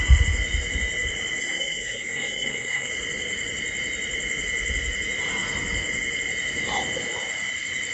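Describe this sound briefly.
Night insects, such as crickets, chirring steadily in high, even tones.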